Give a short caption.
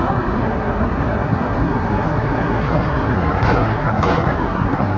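City street traffic: a steady rumble and hiss of passing vehicles, broken by a handful of short sharp clicks or knocks.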